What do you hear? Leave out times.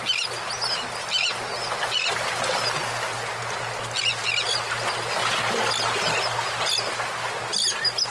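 Birds calling and chirping in short, high notes scattered throughout.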